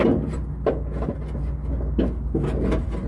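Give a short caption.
Metal hand tools clinking and clattering while being sorted through for a wrench, with several sharp knocks.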